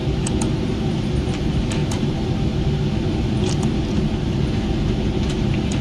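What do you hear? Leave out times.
Scattered light computer-mouse clicks, about ten of them at uneven intervals, over a steady low hum.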